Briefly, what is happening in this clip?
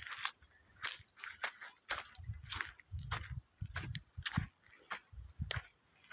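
Steady high-pitched insect buzzing of crickets or cicadas in the trees, over uneven footsteps crunching on dry leaves and soil.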